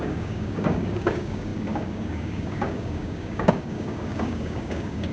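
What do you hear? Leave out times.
Steady low rumbling background noise, broken by irregular short clicks and knocks as a bag is handled close to the microphone.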